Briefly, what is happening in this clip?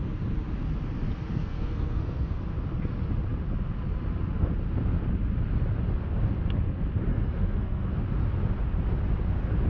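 Steady wind rushing over the camera microphone as a bicycle rolls fast down a paved road.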